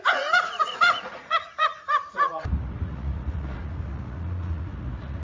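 Laughter in quick, high-pitched rising-and-falling peals, which cuts off abruptly about two and a half seconds in. A low, steady rumble follows.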